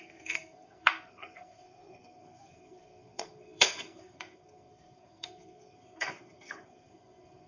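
A hen's egg is tapped against the rim of a glass bowl and broken open: scattered sharp clicks and taps of shell on glass, the loudest about three and a half seconds in, with lighter shell-breaking clicks later.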